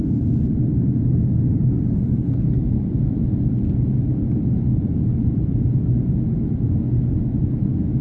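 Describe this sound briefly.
Steady cabin rumble of an Airbus A380 descending on approach, heard from inside the cabin, with a steady low hum running through it.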